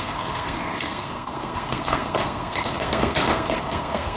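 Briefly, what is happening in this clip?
Hand sanding: a small part rubbed back and forth on a sheet of sandpaper on a wooden workbench, giving uneven scratchy strokes.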